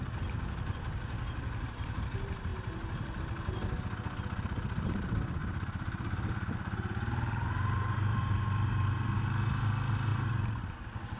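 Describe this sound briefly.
Motorcycle engine running steadily as the bike is ridden at an easy pace.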